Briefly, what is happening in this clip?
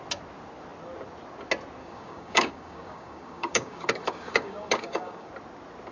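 Irregular metallic clicks and taps of a hand wrench on the brake line fittings of a car's brake master cylinder, as the fittings are worked loose or tightened.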